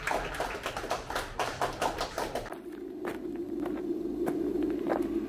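A crowd applauding, many hands clapping in a fast, dense patter. About three seconds in it cuts off abruptly, replaced by a steady low hum with a few sharp clicks.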